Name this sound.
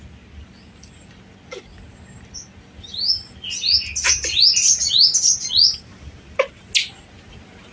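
baby monkey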